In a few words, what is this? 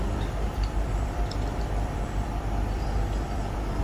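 hum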